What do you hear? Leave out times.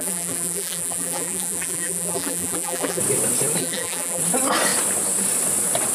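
A steady high-pitched insect chorus.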